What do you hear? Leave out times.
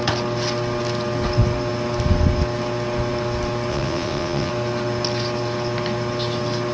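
Steady electrical hum made of several constant tones, with scattered faint low bumps and a couple of short clicks.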